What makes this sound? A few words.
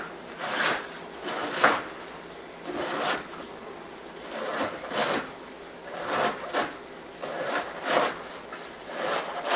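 knife cutting lettuce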